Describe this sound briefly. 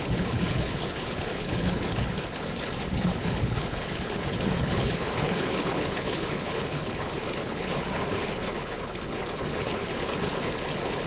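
Heavy rain pattering on a car's roof and windshield, heard from inside the cabin.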